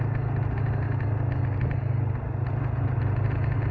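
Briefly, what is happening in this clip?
Motorcycle engine running steadily while riding.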